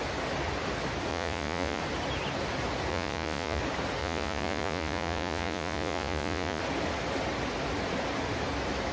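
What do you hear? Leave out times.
Shallow rocky stream rushing over boulders and a small cascade: a steady, unbroken rush of water.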